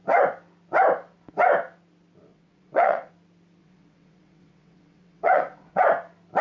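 Small dog barking in short, sharp, excited barks: a run of four barks about two-thirds of a second apart, then a single bark. After a pause of about two seconds comes another run of barks. This is a greeting, after the dog has woken its owner.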